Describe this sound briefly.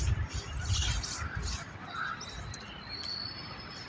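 Outdoor bird chirping in short high calls.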